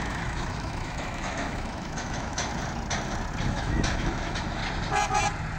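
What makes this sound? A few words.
tractor engine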